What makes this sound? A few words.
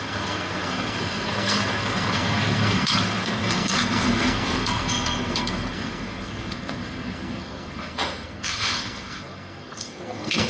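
pot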